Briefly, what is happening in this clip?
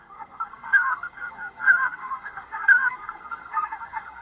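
A flock of geese calling, many overlapping honking calls without a break.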